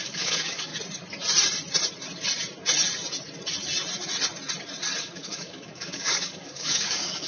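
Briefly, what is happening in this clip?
Aluminium foil crinkling and rustling in irregular crackles as hands fold and press it into a sealed packet.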